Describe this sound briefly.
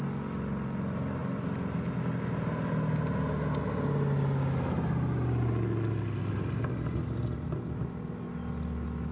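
Soundmaster 115 outdoor warning siren sounding its steady alert signal.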